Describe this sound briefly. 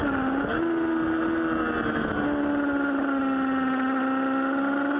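Yamaha R6 sportbike's inline-four engine running at high revs on track, with wind rushing past the bike.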